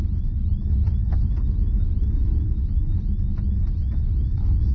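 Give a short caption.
In-cabin sound of a Porsche Cayenne Turbo Coupe's twin-turbo V8 driving at pace over a gravel road: a steady, loud low rumble of engine and tyres, with scattered sharp ticks of gravel hitting the car.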